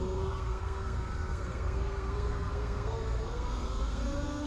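Rawrr Mantis electric dirt bike's motor whining while riding, its pitch wavering with speed and rising a little near the end, over a steady low rumble.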